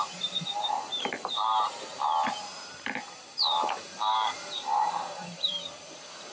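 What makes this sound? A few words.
animal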